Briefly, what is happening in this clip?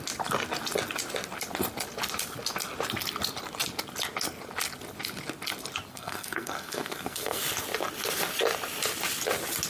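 Close-miked eating by hand: chewing and mouth clicks from two people eating rice and chicken curry, with the soft crackle of fingers mixing rice. It comes as a dense, irregular stream of small sharp clicks.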